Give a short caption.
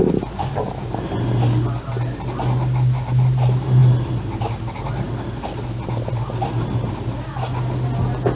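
Cezan colored pencil scratching faintly on coloring-book paper in short, irregular shading strokes.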